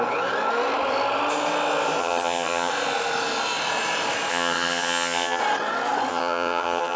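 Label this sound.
chop saw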